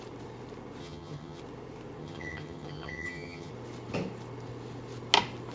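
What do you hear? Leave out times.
Hands patting and pressing a paper towel down over pineapple pieces on a kitchen counter, with a few soft taps.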